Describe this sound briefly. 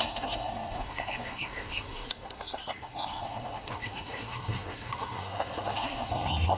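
Black Copper Marans chickens, a rooster and hens, clucking and calling continuously, with short high-pitched chirps scattered among the clucks.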